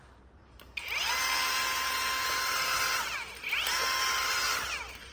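Cordless angle grinder switched on: its motor whine rises in pitch to a steady high whine, then winds down when the trigger is let go. It is run up and spun down a second time, and started again right at the end.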